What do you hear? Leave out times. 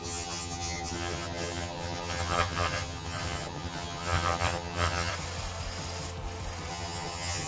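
Hand-held turning tool scraping and cutting into a large wooden blank spinning on a wood lathe: a continuous rasping, shaving sound that rises and falls as the tool bites, over the lathe's steady low hum.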